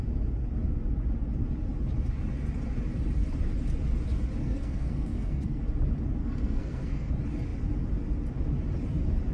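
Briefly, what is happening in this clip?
Steady low rumble of a vehicle's engine and tyres, heard from inside the cab while driving slowly.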